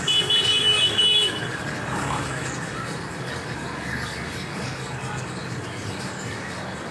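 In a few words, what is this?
vehicle horn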